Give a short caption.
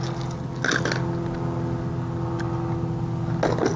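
Hard plastic lures clattering in a clear plastic tackle box as it is handled.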